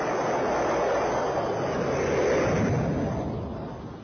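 A pyrotechnic charge burning off with a loud, steady rushing noise that dies away near the end.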